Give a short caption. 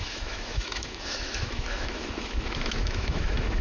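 Mountain bike ridden over rough singletrack: tyres crunching on dirt, with clatter and knocks from the bike as it runs over roots and rocks, and a low rumble of wind on the microphone.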